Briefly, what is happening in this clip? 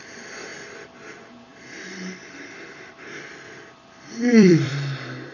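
A man's long, exaggerated yawn.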